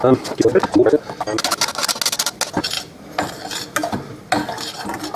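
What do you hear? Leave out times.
Orange rind rubbed over the fine side of a metal box grater: a run of short, scratchy rasping strokes, with the odd click of metal against the glass bowl.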